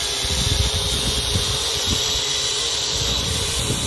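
Wind rumbling on the microphone, with a steady faint hum underneath.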